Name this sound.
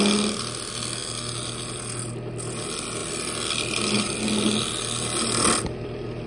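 wood lathe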